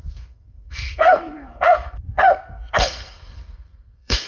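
Squirrel-hunting dog barking three times, short barks about half a second apart. Then a sharp crack about three seconds in and two more quick cracks near the end.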